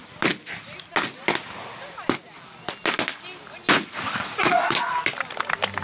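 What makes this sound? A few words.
gunshots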